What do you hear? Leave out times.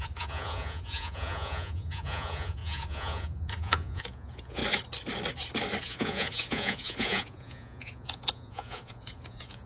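Hand filing of a skip-tooth chainsaw chain on a McCulloch Mac 125: a round file rasps across the cutters in steady, evenly spaced strokes.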